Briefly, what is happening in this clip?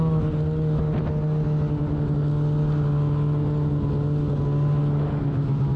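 Snowmobile engine running at speed, mostly steady in pitch, rising and falling a few times as the throttle is opened and eased.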